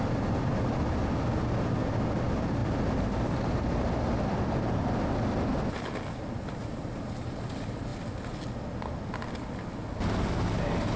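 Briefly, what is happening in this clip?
Shellfish sizzling and hissing as they grill over a coal briquette fire, with a few sharp pops; the hiss jumps up and down in level at several cuts between shots.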